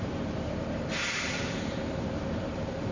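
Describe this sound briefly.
A 2011 Gillig Low Floor bus's Cummins ISL diesel engine running steadily, with a constant whine over the low rumble.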